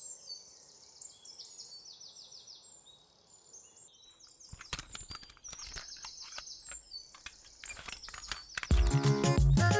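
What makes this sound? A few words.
rooster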